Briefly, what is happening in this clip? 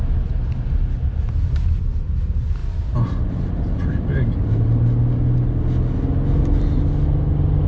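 Steady low rumble of a car's engine and tyres on a snowy, slushy road, heard from inside the cabin.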